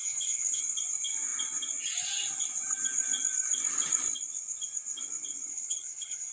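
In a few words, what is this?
rooster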